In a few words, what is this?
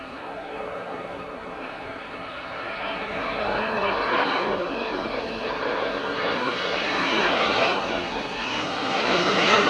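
jet airliner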